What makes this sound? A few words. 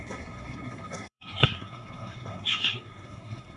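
bird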